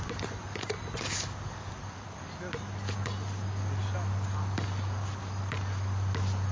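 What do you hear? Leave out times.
Basketball dribbled hard on an outdoor asphalt court, sharp bounces coming in quick, uneven runs. A low hum rises and fades beneath the bounces.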